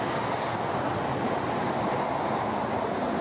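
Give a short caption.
Emergency vehicles running at a roadside scene.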